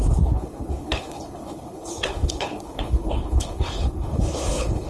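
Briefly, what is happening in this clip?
Close-up mouth sounds of eating instant noodles.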